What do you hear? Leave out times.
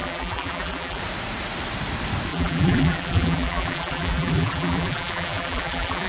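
Heavy cyclone rain falling steadily as a dense, even hiss.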